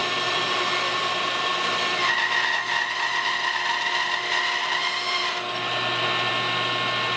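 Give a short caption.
Bandsaw running and cutting through a thick log of blue-stain pine, a steady whine with rasping wood noise. The sound changes abruptly a few times as passes are spliced together.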